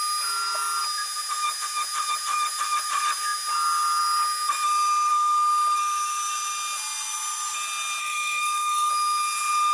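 Makita trim router on a WorkBee CNC spinning at high speed while it mills a board, a steady high-pitched whine. Shorter tones come and go and shift pitch in steps as the gantry moves.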